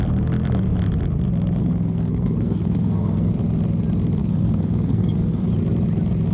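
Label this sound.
ATV engine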